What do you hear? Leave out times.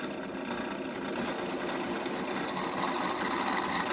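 Drill press running with a larger twist drill bit cutting down through the head of a padlock rivet lubricated with cutting oil: a steady mechanical whir.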